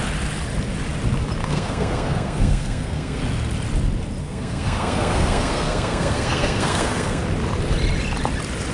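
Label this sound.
waves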